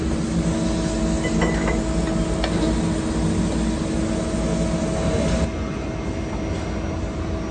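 Steady machine-shop machinery hum, a low drone with a few steady tones and some faint clicks, changing abruptly about five and a half seconds in.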